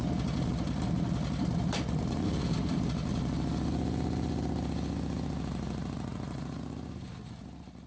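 Motorbike engine running steadily while riding, with a short click about two seconds in and a brief rise in engine pitch just after. The sound then fades away toward the end.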